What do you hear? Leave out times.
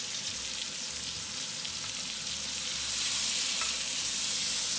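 Pork tenderloin sizzling as it sears in olive oil in a ridged grill pan.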